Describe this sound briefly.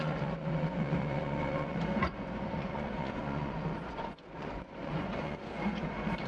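Doosan DX55 mini excavator's diesel engine and hydraulics running under load, the engine note swelling and easing as the machine works.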